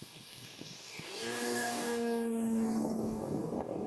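Radio-controlled model jet flying past, a rushing engine noise with a steady hum that swells to a peak about two seconds in and then drops away. Wind buffets the microphone near the end.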